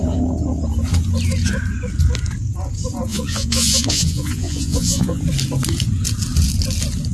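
Chickens clucking, in short scattered calls, over a steady low rumble.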